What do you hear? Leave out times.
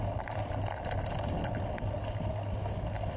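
Steady rush of wind on a bike-mounted action camera's microphone, with the rumble of mountain-bike tyres rolling over a dirt road.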